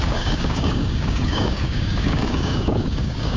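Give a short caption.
Downhill mountain bike ridden fast down a trail: wind rushes over the microphone along with a continuous rumble, and three short high squeaks cut through.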